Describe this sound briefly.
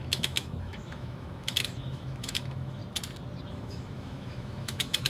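Socket ratchet clicking in short bursts as the transmission drain bolt is run in and tightened.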